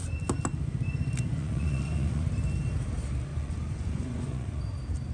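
Steady rumble of road traffic, with a few sharp clicks about half a second to a second in as a lighter and its box are handled.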